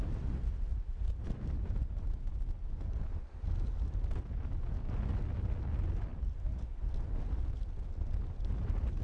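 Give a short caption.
Strong coastal wind of about 30–40 mph buffeting the camera microphone: a heavy low rumble that surges and dips in gusts.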